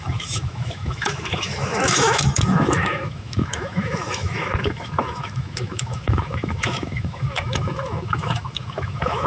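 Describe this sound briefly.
Water splashing and dripping, with scattered knocks and clicks against a small boat's hull, as a hand line loaded with many small fish on a multi-hook rig is hauled up out of the sea.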